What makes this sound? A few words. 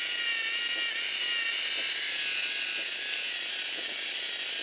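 plastic gears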